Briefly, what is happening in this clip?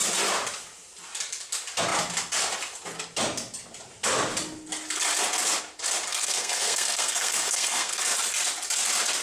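LG microwave oven running with a steady hum while popcorn kernels pop inside a paper bag, sharp scattered pops.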